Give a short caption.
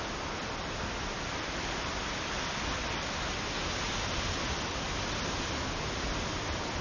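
Ocean surf breaking on a black-rock shoreline.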